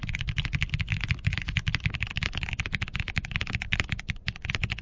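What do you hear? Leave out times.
Fast, steady typing on a QwertyKeys QK65 mechanical keyboard with an aluminium plate, foam and Cherry MX Red switches under GMK ABS keycaps: a dense run of keystroke clacks.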